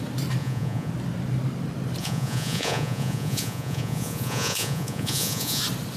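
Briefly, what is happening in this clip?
Paper sticker sheets being handled on a desk: light rustles with a handful of short clicks and taps.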